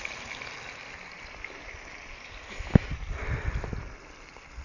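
Shrimp sizzling in hot oil in a frying pan, a steady hiss with fine crackles that eases off later. About three seconds in, a sharp knock, followed by a second of low rumbling.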